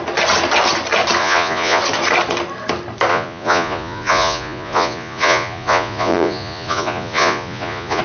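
Metal spoon scraping and clinking against a metal pan while stirring thickened, sticky Bombay karachi halwa. The scrapes come irregularly, about one or two a second, with the sharpest clinks about five and seven seconds in.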